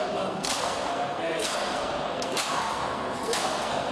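A crowd of men performing matam, striking their chests in unison about once a second, each stroke a sharp slap in a reverberant hall. A group chants a noha throughout.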